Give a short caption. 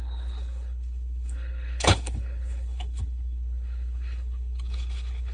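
Food containers being moved around on a refrigerator shelf: plastic cups, jars and packages rustling, scraping and clicking.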